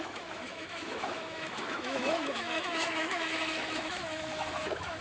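Radio-controlled FT007 racing boat's electric motor whining at speed, its pitch wavering around two seconds in, then holding steady before cutting off near the end.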